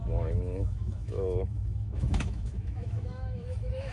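Steady low rumble of a moving vehicle heard from inside the cabin, with a man's voice making two short sounds early on and a sharp click about midway.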